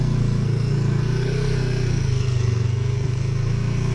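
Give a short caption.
Polaris RZR side-by-side's engine running under load while crawling over rocks.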